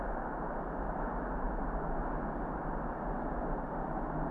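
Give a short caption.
Car driving on city streets.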